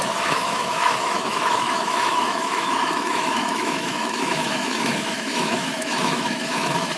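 Hand ice auger turning in an ice hole, its blades grinding steadily through ice and slush to widen the hole.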